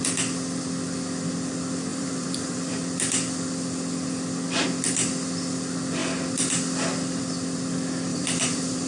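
Sharp clicks at a computer, coming as quick pairs about five times, over a steady low electrical hum. Near the end a louder rush of noise lasts about half a second.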